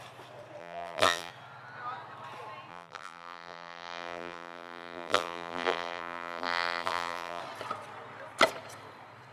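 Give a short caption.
Stunt scooter wheels rolling on a concrete skate park, with sharp clacks of the scooter hitting and landing on the concrete several times, and voices in the background.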